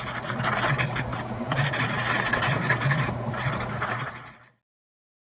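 Mechanical pencil scratching on paper in repeated strokes, with a low steady hum underneath; it fades out a little before the end.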